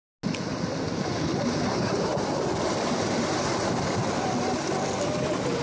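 Small waves washing in and breaking among shoreline rocks in a steady wash, starting abruptly about half a second in.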